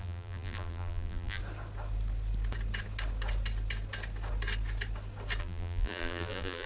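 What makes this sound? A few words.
rubbing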